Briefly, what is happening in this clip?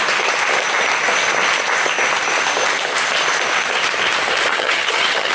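A congregation applauding, sustained clapping from many hands called for to congratulate a newly married couple.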